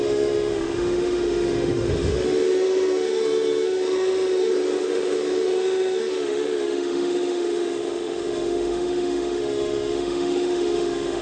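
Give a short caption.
Heng Long 1/16 RC Panzer IV tank driving through sand.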